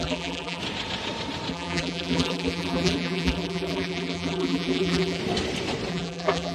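Indian Railways passenger train rolling alongside the platform, its wheels clacking over the rail joints under a steady rumble of the coaches. A single sharp click comes near the end.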